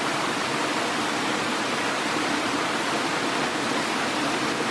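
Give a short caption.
Water of a stream and small waterfall rushing and splashing between boulders: a steady, even rush with no break.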